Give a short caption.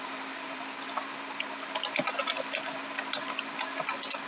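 Computer keyboard keys clicking as someone types, in irregular runs with short pauses between them.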